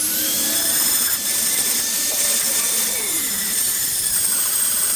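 High-speed rotary tool with a ball-shaped burr starting up with a quick rising whine, then running steadily at a high pitch as it grinds the steel between a claw hammer's claws.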